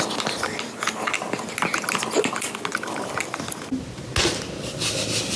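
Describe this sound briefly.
Metal spoon stirring soapy water in a clear plastic tub, with faint irregular clicks and scrapes against the sides.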